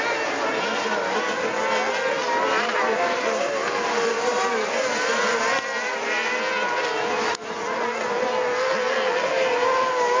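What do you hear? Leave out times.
Several kart-cross racing karts' engines running together at speed on a dirt track, with overlapping pitches rising and falling as the drivers rev and shift.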